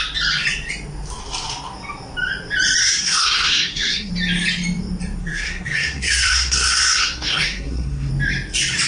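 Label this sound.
oriole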